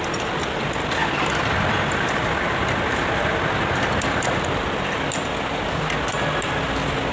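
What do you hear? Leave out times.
Metal hand tools clicking and clinking against the rocker arms and valve adjusters of a Kubota Z851 two-cylinder diesel head.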